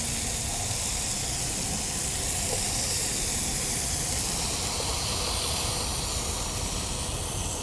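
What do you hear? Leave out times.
Shrimp and steak sizzling in a frying pan over a Coleman camp stove, with a few light clicks of tongs and a wooden spatula as the pieces are lifted out.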